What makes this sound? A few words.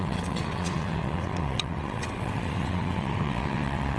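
vehicle engine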